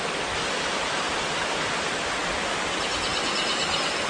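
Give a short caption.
Creek water running over rocks: a steady, even rushing.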